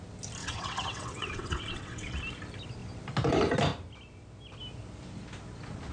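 Coffee poured from a glass carafe into a mug for about two and a half seconds. A little before three and a half seconds in comes a sharp clunk, the loudest sound, as the carafe is set back on the drip coffee maker's warming plate. Faint bird chirps run behind.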